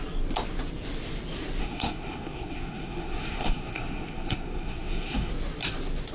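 Stack of trading cards being flipped through by hand: sharp, irregular clicks and snaps of card edges, roughly one a second, over faint rustling.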